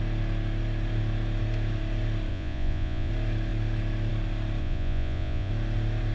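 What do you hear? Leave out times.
Side-by-side UTV's engine running steadily at trail speed, heard from the driver's seat.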